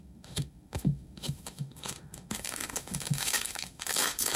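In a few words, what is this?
booster pack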